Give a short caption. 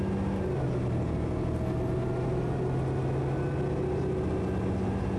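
Cummins ISL 330 diesel six and Allison B500R automatic transmission of a 2011 New Flyer D60LFR articulated bus under way and accelerating.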